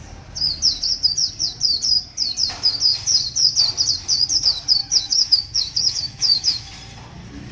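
White-eye singing a long, fast run of sharp, high chirping notes, about four a second, starting just under half a second in and stopping about a second before the end.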